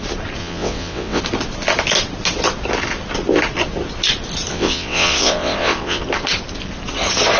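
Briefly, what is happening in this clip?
Close-miked mouth sounds of eating a chicken leg piece: biting and chewing the meat, with many short wet clicks and smacks.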